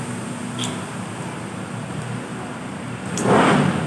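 Steady low hum of street traffic, with small faint crinkles of a plastic wrapper being peeled off a lip tint. A brief louder rush of noise swells and fades near the end.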